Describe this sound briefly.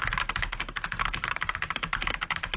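Continuous typing on a stock Redragon K668 full-size mechanical keyboard with unlubed Outemu-style red linear switches and thin shine-through plastic keycaps: a dense run of key clacks with a few brief pauses.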